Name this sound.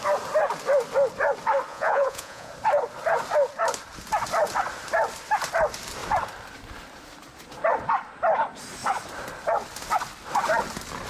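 dog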